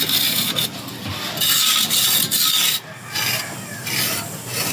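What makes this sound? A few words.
trowel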